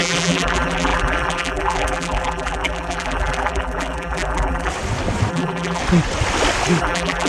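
Steady rush of sea surf washing against the shore.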